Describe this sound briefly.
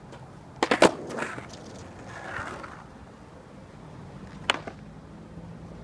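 Skateboard on asphalt: wheels rolling in short runs, with sharp tail pops and the board clacking and slapping onto the pavement again and again as half cab flips are tried. On the last attempt the board comes down upside down.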